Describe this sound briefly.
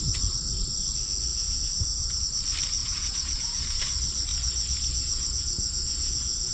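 A steady, high-pitched chorus of insects with a fast trilling pulse, over faint rustling of ferns and leaves being handled.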